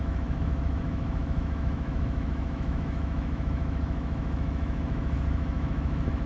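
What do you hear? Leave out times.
A sailboat's inboard engine running steadily under way, a constant hum.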